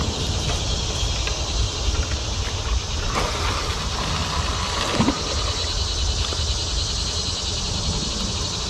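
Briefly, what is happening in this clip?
Steady outdoor ambience of insects trilling, over a low rumble.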